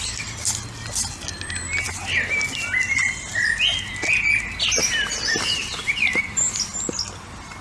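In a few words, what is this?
bird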